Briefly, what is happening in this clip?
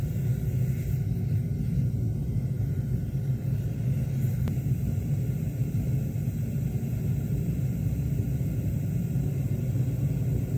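Gas-fired foundry furnace running at full burn: the burner gives a steady, deep rushing noise while heating a crucible of copper.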